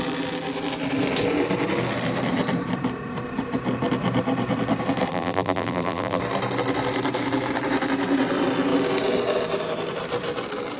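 Sandscript automatic sand drawing machine running, its motor drive moving the magnet arm under the sand plate: a steady mechanical hum, going pretty fast.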